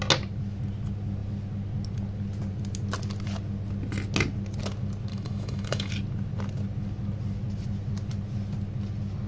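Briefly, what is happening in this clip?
Scattered small clicks and taps of plastic and metal phone-housing parts as a Nokia N71 is pried apart by hand and its pieces set down on a wooden bench.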